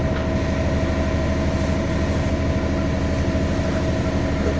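A 50 ft trawler yacht's single port engine running steadily at cruising speed, heard from inside the wheelhouse as a constant drone with a steady higher tone over it.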